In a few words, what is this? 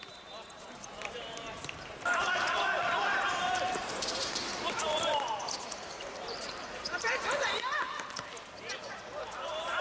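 referee whistle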